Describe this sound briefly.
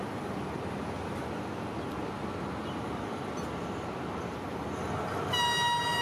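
Alsthom diesel-electric locomotive running past with passenger coaches: a steady engine and rail rumble.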